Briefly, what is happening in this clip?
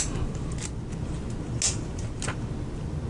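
Side cutters snipping black plastic cable ties off a bundle of wires.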